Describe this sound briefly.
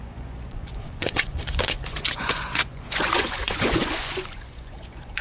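Northern pike dropped from fish grippers onto shoreline rocks: a few sharp slaps and knocks.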